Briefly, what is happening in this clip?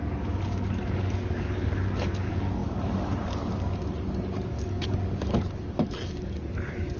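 A steady low engine hum with a few sharp clicks and keys jangling.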